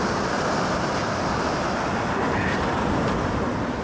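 Steady wash of surf on a beach, mixed with wind noise on the microphone.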